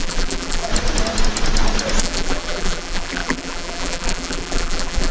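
Rapid, irregular clicking of a computer mouse, several clicks a second, each placing a stitch point in embroidery digitizing software, over a steady low hum.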